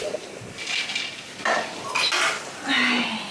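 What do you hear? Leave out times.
Makeup compacts, palettes and small cosmetic containers knocking and clicking as they are picked up and set down on a table, with a few sharp clicks.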